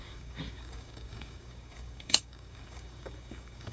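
A single sharp snip of scissors about two seconds in, trimming a stray thread on an embroidered apron.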